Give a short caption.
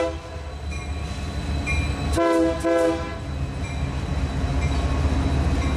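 Diesel freight locomotive with a heavy engine rumble, its air horn sounding a series of blasts.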